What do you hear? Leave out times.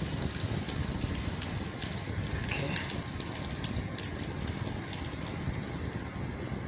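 Chips mayai (egg and potato chips omelette) frying in a pan: a steady hiss, with a few brief clicks.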